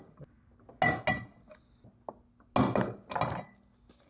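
Click-type torque wrench clicking off as coupler bolts reach 40 foot-pounds. A few sharp metallic double clicks with a short ring, one pair about a second in and another about three seconds in.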